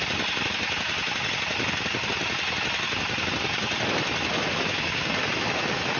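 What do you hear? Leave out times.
Sawmill saw running and cutting through a mahogany log: a steady, loud machine sound with a high sawing band that holds throughout.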